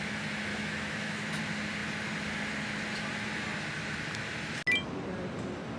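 Airliner cabin noise: a steady, even hiss of air and engines with a faint low hum. Near the end it breaks off with a click into a different, duller room ambience.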